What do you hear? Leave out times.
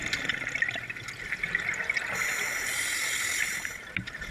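Underwater sound of scuba divers breathing through their regulators.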